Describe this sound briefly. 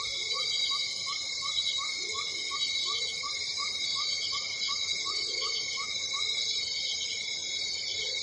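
Cicadas buzzing in a steady, dense chorus.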